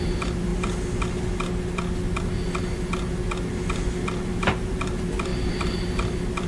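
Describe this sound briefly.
Rapid, even ticking over a low steady hum, with two sharp clicks.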